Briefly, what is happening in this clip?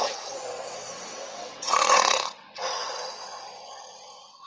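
A person imitating snoring with their voice for a sleeping toy dog: a series of drawn-out rasping breaths.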